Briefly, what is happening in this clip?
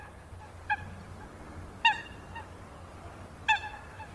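Common mergansers calling.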